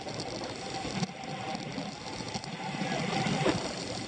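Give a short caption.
Road bike ridden at race speed, heard through a handlebar-mounted action camera: steady drivetrain and road noise that swells and dips.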